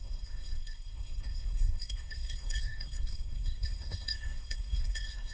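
Wind rumbling on the microphone in open grassland, with a small bell ringing on and off above it.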